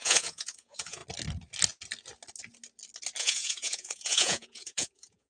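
Basketball card packs and wrappers being torn open and crinkled, with the cards handled: an irregular run of rips and rustles with short pauses.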